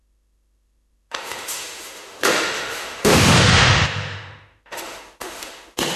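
Bodies landing on tatami mats in aikido throws and breakfalls: a run of six thuds, the third the loudest, each trailing off in a hall's echo.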